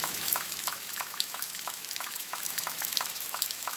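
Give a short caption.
Steady, dense crackling, like rain pattering or food frying.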